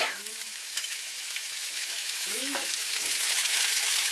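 Vegetables sizzling and spitting in hot oil in a wok as broccoli and carrots are dropped in, the sizzle growing louder toward the end.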